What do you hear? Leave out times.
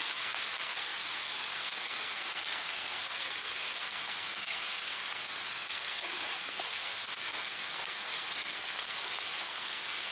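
Steady rain falling, an even high hiss of many drops with a few single louder drop ticks scattered through, two standing out.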